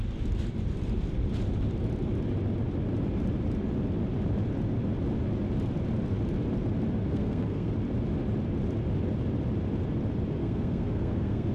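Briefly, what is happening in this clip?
Cabin noise inside a Boeing 737-800 moving along the ground just after landing: a steady low rumble of its CFM56 engines and rolling wheels.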